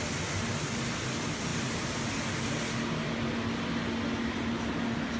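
A machine-mounted fume extraction unit running: a steady fan whoosh over an even motor hum, with a brighter hiss for the first three seconds or so.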